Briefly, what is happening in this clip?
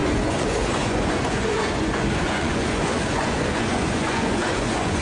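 Freight train of covered hopper cars rolling past, a loud, steady noise of steel wheels running on the rails.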